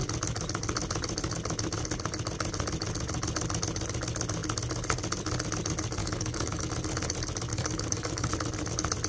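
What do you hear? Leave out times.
Homemade solenoid engine running: a copper coil wound on a syringe drives a neodymium-magnet plunger and crank to spin a flywheel, making a rapid, steady mechanical clatter.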